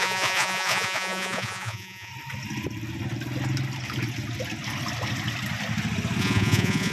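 Washing machine running on test with its gearbox shafts welded together so the motor drives the tub directly; it spins fast and strong. A broad splashing hiss drops away about one and a half seconds in, leaving a rapid, even churning from the motor and drive that grows louder toward the end.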